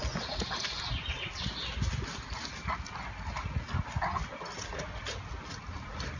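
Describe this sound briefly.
Two dogs, a Broholmer and a Rhodesian Ridgeback, play-wrestling on grass: scuffling paws and many short thumps and knocks.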